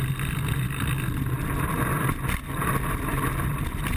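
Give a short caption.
Steady rumble of a bicycle being ridden, heard through a camera mounted on the frame: tyre and frame vibration noise with wind on the microphone.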